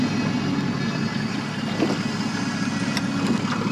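Boat engine idling: a steady low drone, with a couple of faint clicks over it.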